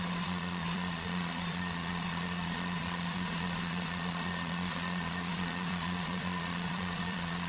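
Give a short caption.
Electric mixer running steadily with a low hum while it mixes food colouring into sugar paste.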